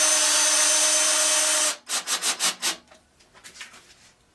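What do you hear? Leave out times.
Wooden jig parts and a log knocking and sliding on a metal bandsaw table.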